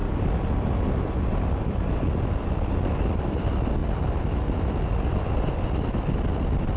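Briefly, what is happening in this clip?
Yamaha Tracer 9 GT three-cylinder motorcycle cruising at a steady speed: a constant rush of wind over the microphone with engine and tyre noise beneath, and a faint whine that wavers in pitch now and then.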